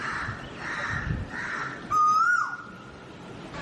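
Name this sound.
bird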